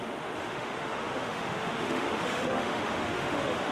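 A steady rushing hiss with no speech in it, growing slowly and slightly louder: background noise of the room and microphone.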